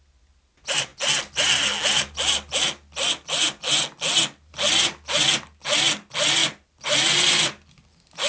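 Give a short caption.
Electric drill boring into a wooden block with a twist bit, the motor pulsed in many short trigger bursts. A few brief blips follow.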